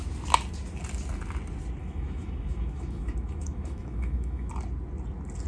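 A bite into a toasted everything bagel sandwich with lox and cream cheese: one sharp crunch just under half a second in, then chewing.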